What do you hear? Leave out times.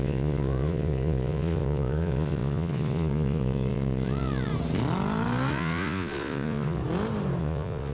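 An engine running steadily and revving up and down several times.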